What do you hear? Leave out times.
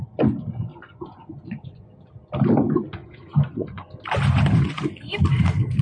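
Water sloshing and splashing at the side of a boat.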